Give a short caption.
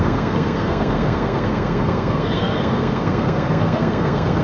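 Daewoo BH115 bus's diesel engine idling steadily, heard at the rear near the exhaust.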